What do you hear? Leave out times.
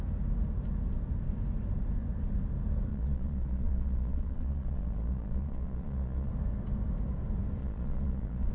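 Scania R440 truck's diesel engine running steadily on the road, a constant low drone with road noise.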